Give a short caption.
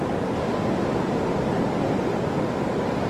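A steady, even rushing noise that does not change or break, with no separate calls or knocks standing out.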